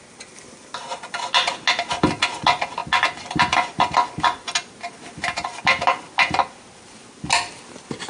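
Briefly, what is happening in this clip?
Restored Doepke Jaguar XK120 toy car's steering being worked by hand: light metal clicks and rattles from the wheel and linkage, in three runs with short pauses between.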